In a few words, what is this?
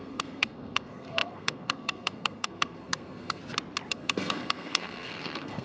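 fishing reel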